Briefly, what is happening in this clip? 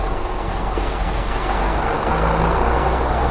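Tractor engine running steadily while driving, heavy low-pitched engine note throughout.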